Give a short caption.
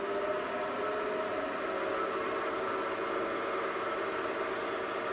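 Benchtop milling machine running steadily, a continuous motor whir with a hiss and faint whining tones.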